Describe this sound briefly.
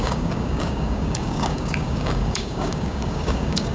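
Close-up chewing of crisp food, with repeated sharp crunches and wet mouth sounds as mouthfuls are bitten and chewed.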